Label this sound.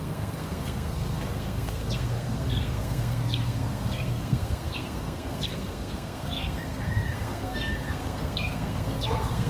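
bird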